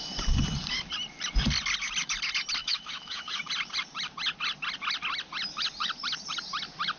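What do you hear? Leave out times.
Nestling birds begging: a loud, nearly unbroken run of rapid, harsh cheeps, with a few drawn-out whistled notes and four brief low thumps.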